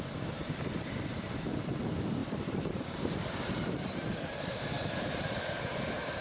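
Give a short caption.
Boeing 737-800's CFM56-7B jet engines at taxi power as the airliner taxis past: a steady jet noise with a faint whine.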